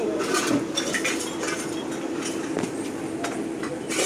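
A boxed cup-and-saucer set being handled and shifted on a cluttered counter: scattered light clicks, knocks and rustles of packaging, with a louder rustle about four seconds in.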